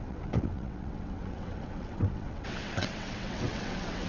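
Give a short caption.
Hurricane-force wind and driving rain, a continuous rushing noise that changes abruptly in character several times.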